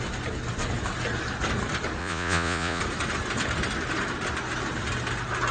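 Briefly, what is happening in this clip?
Worm trommel running: a steady low hum from its drive, with worm castings sifting through the rotating screens and falling into the bins below as a soft hiss dotted with light ticks.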